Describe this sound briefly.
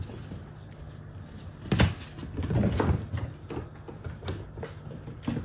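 Kittens scampering and scuffling on a laminate floor: scattered light taps and patters of small paws.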